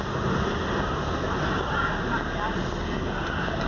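Steady low engine and road noise heard inside the cabin of a Range Rover moving slowly.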